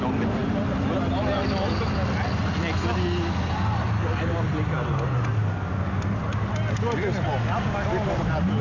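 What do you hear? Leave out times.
Motor vehicle engines running steadily.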